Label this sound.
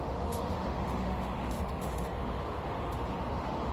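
outdoor ambience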